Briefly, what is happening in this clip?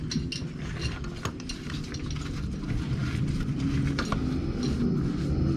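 Scattered light metallic clicks and clinks of valve-spring parts and hand tools being handled on an LS V8 cylinder head while new valve springs are fitted.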